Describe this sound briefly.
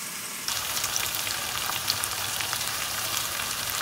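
Chicken karahi sizzling in oil and melted butter in a karahi pan.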